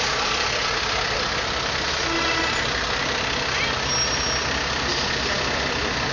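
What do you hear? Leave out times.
Diesel fire trucks rolling slowly past, engines running steadily, as a tanker goes by and a rescue truck approaches.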